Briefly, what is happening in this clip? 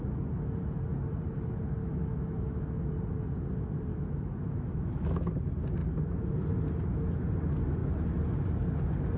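Cabin noise of a Boeing 737 MAX 8 on final approach: a steady rumble of engines and airflow with a steady hum.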